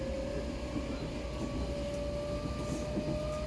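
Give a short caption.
Odakyu 4000 series electric train's traction motors whining, heard from inside the car over the steady rumble of wheels on rail.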